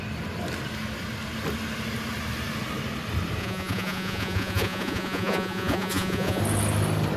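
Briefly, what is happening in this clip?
A few sharp clicks and a clatter from a licence plate frame being handled against the car's trunk lid, over steady outdoor background noise.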